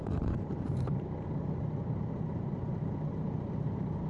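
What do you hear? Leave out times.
Detroit Diesel Series 60 engine of an MCI D4000 coach heard from on board, running under way.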